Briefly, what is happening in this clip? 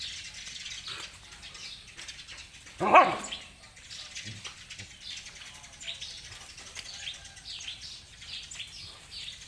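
Dog barking.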